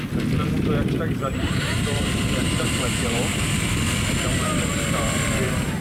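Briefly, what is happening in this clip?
Electric motor and propeller of a quarter-scale RC Piper J-3 Cub tow plane at full power for its takeoff roll on grass.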